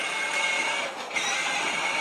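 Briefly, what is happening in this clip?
Battery-powered children's ride-on toy quad running, its electric motor and gearbox whining steadily as the plastic wheels roll over asphalt.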